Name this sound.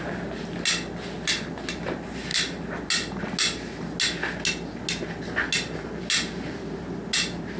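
clicking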